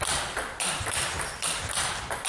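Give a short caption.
Table tennis rally.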